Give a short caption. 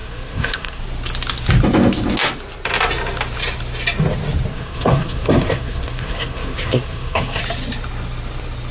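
Scattered knocks, taps and light clinks of objects being handled while someone moves about.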